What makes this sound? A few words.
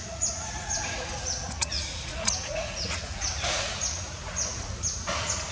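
chirping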